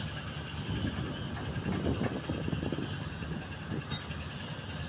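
Fishing boat's inboard diesel engine running steadily under way, a low, dense pulsing sound.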